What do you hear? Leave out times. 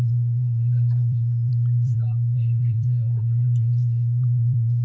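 Steady low electrical mains hum on the studio audio, a single unwavering tone, with faint small clicks and soft murmurs beneath it.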